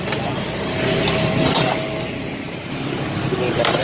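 A Suzuki Nex scooter's single-cylinder engine idling steadily, with two sharp clicks, the louder one near the end.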